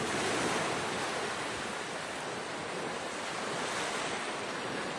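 Steady, even rush of sea surf and wind, with no distinct events.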